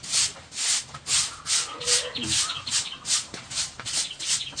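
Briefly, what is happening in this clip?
Straw broom sweeping a hard porch floor.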